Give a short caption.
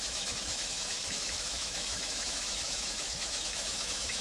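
Tractor-pull engine running hard at full throttle, a loud steady noise.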